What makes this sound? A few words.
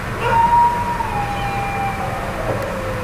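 howl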